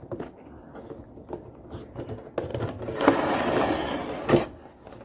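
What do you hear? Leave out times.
Cardboard toy box being opened by hand, with scattered taps and scrapes of the flaps and sleeve.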